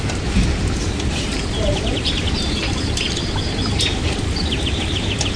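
Small birds chirping in the background, in quick runs of short high notes, over a steady low rumble of ambient noise.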